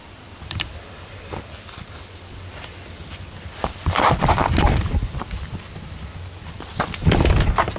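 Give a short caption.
A cat getting out of a cardboard box and pouncing on a plush toy.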